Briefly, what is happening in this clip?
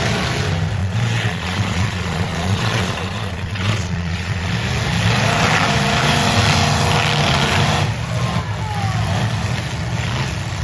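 Several demolition derby cars' engines running loud and continuously, revving up and down at times.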